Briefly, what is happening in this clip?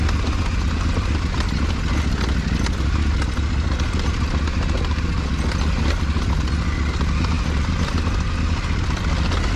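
Adventure motorcycle engine running as it is ridden down a rocky dirt track, over steady wind and tyre noise.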